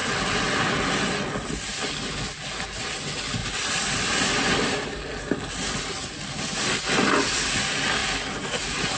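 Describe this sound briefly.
A soft yellow grout sponge soaked in dish-soap lather being squeezed and wrung by hand: wet, squelching foam. It comes in repeated swells.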